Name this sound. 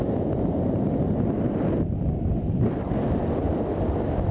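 wind noise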